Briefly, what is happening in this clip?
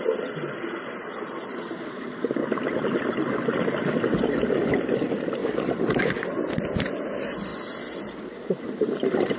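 Scuba diver breathing through a regulator underwater: a short hissing inhale alternates with a longer rumble of exhaled bubbles, about four breaths in all.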